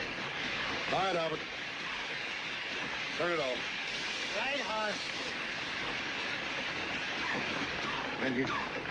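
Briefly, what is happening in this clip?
A homemade mechanical gold-detector contraption running with a steady clattering, hissing noise.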